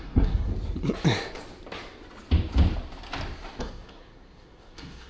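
A series of knocks and bumps as a countertop appliance is handled and set into a kitchen cabinet and the cabinet door is worked, the sharpest knock right at the start.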